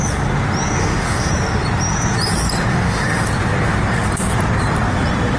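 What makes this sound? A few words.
swift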